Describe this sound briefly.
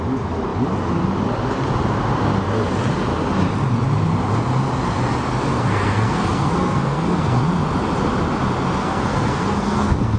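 Several jet skis' engines running on the water, their pitch rising and falling again and again as the riders throttle up and back off through turns, over a steady broad rushing noise.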